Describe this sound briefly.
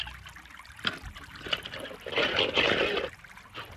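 Small die-cast toy cars clicking against hard plastic a few times.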